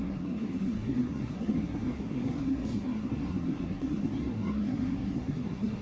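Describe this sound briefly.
Steady running noise of a moving sleeper train heard from inside the carriage: a continuous low rumble of wheels on rails.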